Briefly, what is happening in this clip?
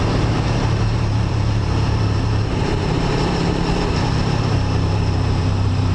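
Aprilia Tuono V4 1100 RR's 1077 cc V4 engine pulling under throttle on the move.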